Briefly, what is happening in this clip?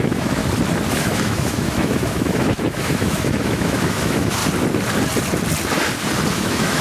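Wind buffeting the microphone in uneven gusts, with water rushing along the hull of a sailing boat under way.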